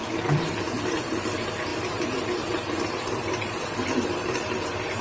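Steady rush of water at a bathroom sink, with a few soft splashes as water is brought up onto the face to wet it before shaving.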